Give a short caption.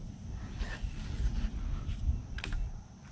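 Footsteps through grass and handling noise as an angler works a baitcasting rod and reel along a pond bank, with scattered sharp clicks and a few low knocks. A steady high-pitched hum runs underneath.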